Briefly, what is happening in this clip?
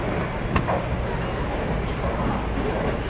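Bowling alley din: a steady rumble of balls rolling down the wooden lanes and through the ball return.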